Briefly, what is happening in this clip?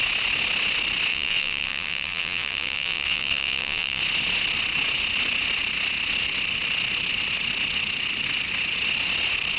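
Motorcycle riding at road speed: a steady, loud rush of wind and road noise dominated by a high hiss, with the engine underneath.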